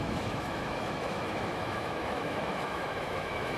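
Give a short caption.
A train running past close by.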